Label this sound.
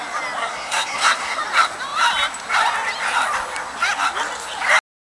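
dog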